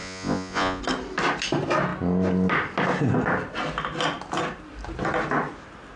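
Wooden dowel rods knocking and clacking against one another and the workbench as they are worked into a silicone shelf node, a rapid irregular run of sharp knocks with a short squeak a little past two seconds in.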